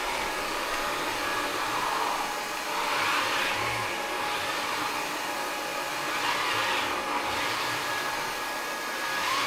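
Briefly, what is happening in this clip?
Roborock Flexi Pro cordless wet-dry floor vacuum running in eco mode as it is pushed over a wooden floor: a steady motor whine over a hiss that swells louder several times.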